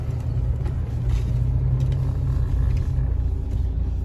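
Low, steady vehicle rumble heard from inside a car's cabin while driving slowly, with a steady low engine hum that drops away about three seconds in.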